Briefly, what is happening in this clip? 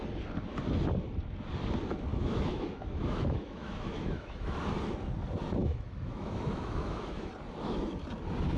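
Wind rushing over the camera's microphone as a longboard rolls downhill at speed, coming in uneven gusts, over the rumble of the wheels on asphalt.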